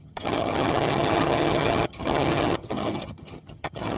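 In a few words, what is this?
sewing machine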